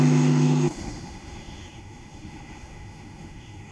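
A steady electrical hum that cuts off suddenly about a second in, followed by near silence.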